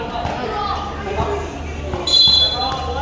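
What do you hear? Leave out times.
Players' voices calling out on a basketball court.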